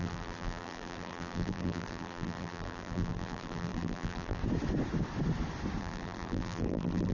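Wind buffeting a phone microphone in uneven gusts, stronger a little after halfway and near the end, over the steady rush of a fast-flowing river.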